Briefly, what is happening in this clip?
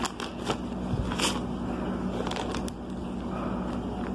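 Clear plastic packaging bag crinkling and crackling as it is handled, in irregular bursts of sharp crackles.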